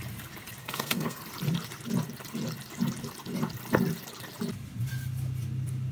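Thick coconut-milk chicken curry simmering in a frying pan, low bubbling plops about twice a second with a few light clicks; a steady low hum comes in near the end.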